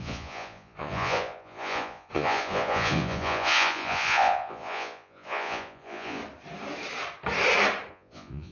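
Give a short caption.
Plastic wallpaper smoother swept again and again across a pasted sheet of paper wall lining, a scraping rub with each stroke.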